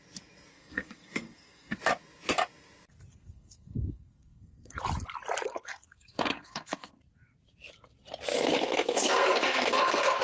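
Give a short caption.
Aluminium ingots knocked out of a steel muffin-tin mould, clinking and knocking one by one onto hard ground.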